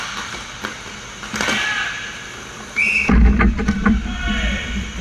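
Inline hockey play at the goal mouth: about halfway in, a brief high-pitched tone, then a heavy thump and a few sharp clacks of sticks, puck and pads against the goal. The thump is the loudest sound, and a low rumble fades after it.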